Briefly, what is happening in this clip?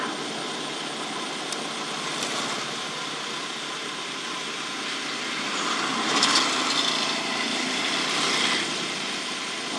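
Outdoor background noise.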